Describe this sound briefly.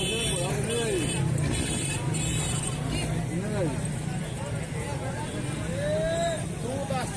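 A horse whinnying, in short calls that rise and fall, amid the chatter of a market crowd over a steady low hum.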